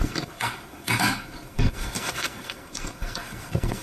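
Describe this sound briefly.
Steel tweezers clicking and tapping on plastic LEGO bricks as pieces are picked up and pressed into place, in irregular small clicks with a few louder knocks against the table.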